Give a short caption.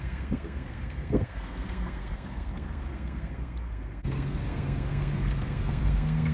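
Toyota 4x4's engine running as it drives over a rough dirt track, heard from inside the cab with a steady low rumble.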